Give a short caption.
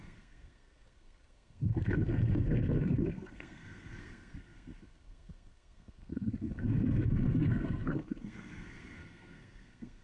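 Snorkeler breathing through a snorkel, heard with the camera underwater.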